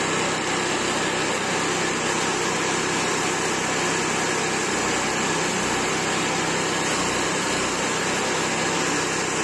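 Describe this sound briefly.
Chipper shredder's small engine running steadily, shredding leafy tea branches fed into the hopper.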